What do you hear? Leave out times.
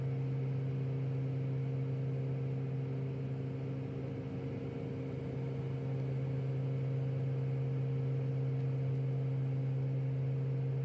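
Steady drone of a turboprop airliner's engines and propellers heard inside the cabin during the climb, a low even hum with higher overtones.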